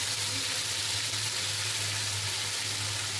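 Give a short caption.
Ground green masala paste hitting hot oil in a kadai and sizzling loudly.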